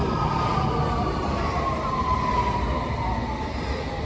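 London Underground S7 Stock train slowing into the platform: the whine of its traction motors falls steadily in pitch over a low rumble of wheels on rail.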